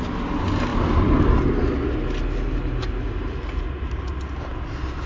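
A rag rubbing and dabbing around the open thermostat housing of a KV6 engine, close to the mic, with faint ticks over a steady low rumble.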